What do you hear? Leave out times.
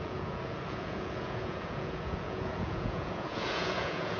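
Steady rushing noise of wind on the microphone over the faint steady hum of a distant dynamic tamping express track machine.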